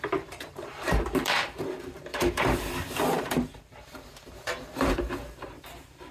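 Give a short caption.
A VCR's sheet-metal top cover being worked onto its chassis by hand: scraping slides and rubs, with a run of irregular knocks and clicks of metal on metal and of the unit shifting on the table.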